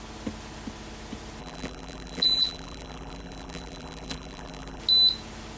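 Farmtek Polaris timer beeping twice, short high-pitched beeps about two and a half seconds apart, as it registers triggers from its light-beam poles. A few faint clicks under a steady low hum.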